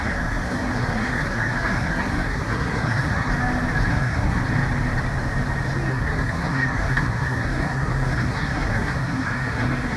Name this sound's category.
Soundscapes > Nature